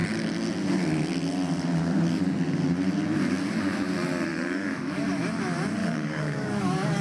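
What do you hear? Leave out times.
Several MX2-class motocross bikes racing on a dirt track, their engines revving up and down over and over as the riders shift and accelerate past.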